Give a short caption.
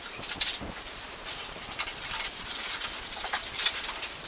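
Aerosol spray can hissing in repeated short bursts as it sprays a car's front panel.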